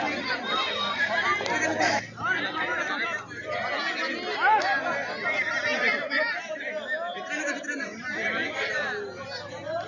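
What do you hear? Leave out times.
Crowd of spectators chattering, many voices talking over one another in an indistinct babble.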